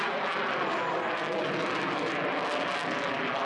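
F-16 fighter jet's engine, a loud steady roar as the jet climbs nose-up overhead.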